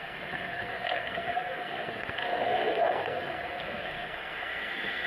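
Underwater ambience heard through a dive camera's housing: a steady muffled hiss with a swell of scuba exhaust bubbles gurgling about two seconds in, and a few faint clicks.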